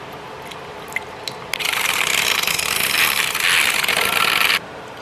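Handheld battery-powered frother whisking matcha and water in a ceramic bowl: a steady whirr with frothing liquid that starts after a click about two seconds in and cuts off suddenly near the end.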